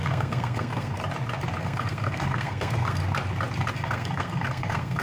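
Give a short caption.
Wire balloon whisk beating a thick yogurt marinade in a plastic bowl.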